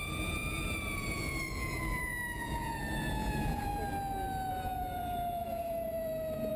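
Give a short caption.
Fire engine siren heard from inside the cab, one slow wail.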